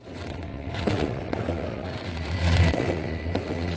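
Aerial fireworks shells bursting in the sky: four sharp bangs, unevenly spaced between half a second and a second and a half apart, over a steady low rumble.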